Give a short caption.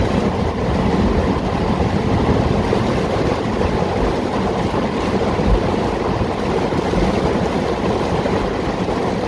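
Heavy rain falling on a car's roof and windshield, heard from inside the cabin as a steady rushing noise.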